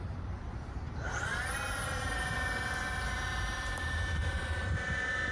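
The electric hydraulic pump motor of a Haulotte 5533A electric boom lift whines as it drives the boom. It spins up about a second in, holds a steady pitch, and winds down near the end, followed by a sharp click, over a low rumble.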